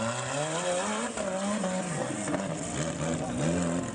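Off-road buggy's engine revving hard as it climbs a steep dirt slope, its pitch rising sharply near the start and then repeatedly climbing and dropping with the throttle.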